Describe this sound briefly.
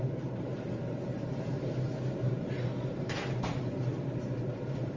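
Steel tongs and wire fryer baskets clinking and clattering against metal over a steady low rumble.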